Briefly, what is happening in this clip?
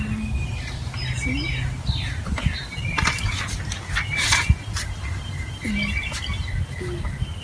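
Birds chirping in short, repeated calls over a low, steady rumble of outdoor background noise, with scattered faint rustles and taps of paper and pencils.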